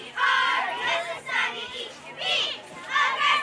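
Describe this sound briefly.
Youth football crowd on the sidelines, spectators and young players shouting and cheering during a play, many voices overlapping.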